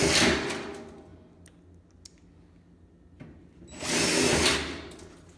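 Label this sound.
drill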